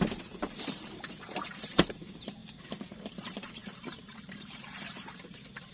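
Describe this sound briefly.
Scattered small clicks and short chirping calls.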